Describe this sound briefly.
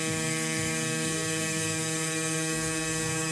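FK Irons Xion rotary pen tattoo machine running with a steady electric hum as the needle lines skin.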